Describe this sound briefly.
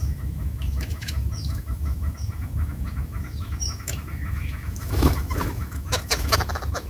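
Small birds at a feeding table.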